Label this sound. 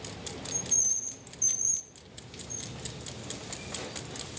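cleaver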